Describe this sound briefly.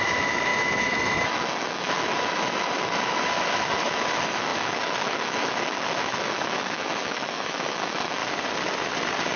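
Helicopter noise heard from aboard the aircraft: a steady, loud rush of rotor and engine noise with a constant high whine on top.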